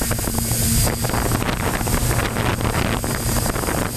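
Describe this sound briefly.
Brushless motors and propellers of a DJI F550 Flame Wheel hexacopter humming steadily, heard through the camera microphone on the drone itself, with wind buffeting the microphone in short gusts.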